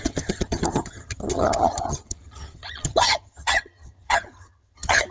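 Small fluffy dog vocalizing while held: a fast pulsing grumble, a longer call about one and a half seconds in, then a string of short cries that fall in pitch.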